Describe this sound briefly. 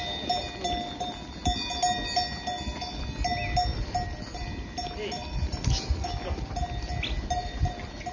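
Many bells on a large flock of sheep, clanking and ringing together without pause, several pitches at once.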